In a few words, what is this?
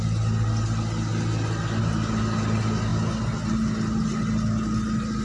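engine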